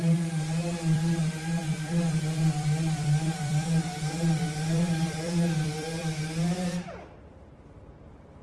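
Electric sander running while sanding a part, its motor pitch wavering slightly under load over a steady hiss. About six and a half seconds in it is switched off and winds down quickly with a falling pitch.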